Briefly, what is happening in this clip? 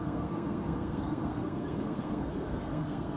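Steady room hum and hiss with a constant low tone, with a few faint marker strokes squeaking on a whiteboard.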